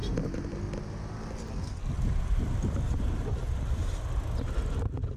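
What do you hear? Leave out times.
Wind rumbling on the microphone, mixed with road and traffic noise, heard from a moving bicycle.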